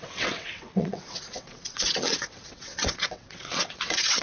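Seat cover fabric rustling and scraping in several short, scratchy bursts as a hand pushes and pulls the cover's flaps up under a truck seat.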